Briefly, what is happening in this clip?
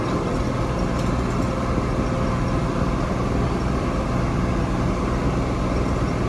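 Tractor engine running at a steady speed, heard from inside the cab as a constant drone.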